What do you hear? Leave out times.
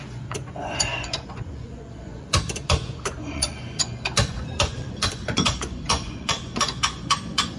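Hand wrench being worked on the lower ball-joint nut of a Porsche Boxster 986 front suspension.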